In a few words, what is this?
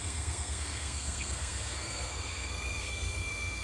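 rooster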